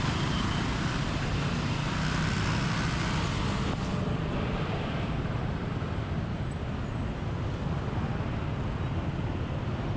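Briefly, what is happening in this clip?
Steady road-traffic noise from the back of a moving motorbike taxi in dense traffic: motorcycle and car engines and tyre noise, mostly low in pitch.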